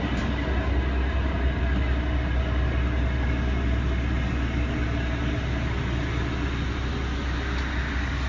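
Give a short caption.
Steady low drone of a passenger ferry's engines.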